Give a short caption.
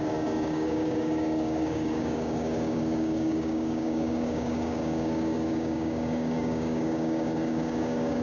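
Airliner cabin noise during the climb after takeoff: a steady rush of jet engine and airflow noise heard inside the cabin.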